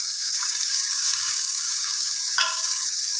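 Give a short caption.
Sliced onions sizzling as they fry in hot oil in a pot, stirred with a spatula, on their way to golden brown.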